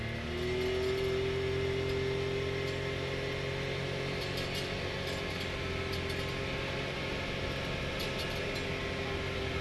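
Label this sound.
UTV engine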